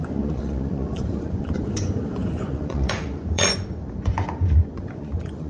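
Sharp clicks and knocks from things handled at a meal, the loudest nearly three and a half seconds in, over a steady low hum.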